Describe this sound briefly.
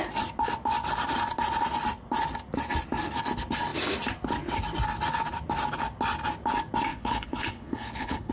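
Hand wire brush scrubbing the inside of a car wheel.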